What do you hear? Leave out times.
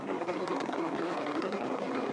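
1940 WACO UPF-7 biplane's Continental seven-cylinder radial engine running at taxi power, heard from the open cockpit with propwash rushing over the microphone.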